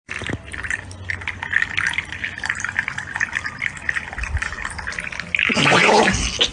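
A pet licking and lapping, a run of soft, irregular wet smacking sounds. A person's voice breaks in loudly about five and a half seconds in.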